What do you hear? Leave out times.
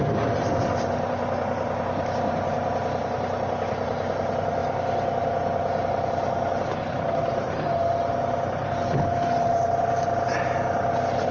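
John Deere 2038R compact tractor's three-cylinder diesel engine running steadily, with a constant whine, while its backhoe and loader handle a culvert pipe.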